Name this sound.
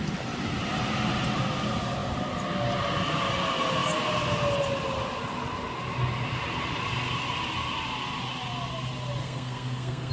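electric train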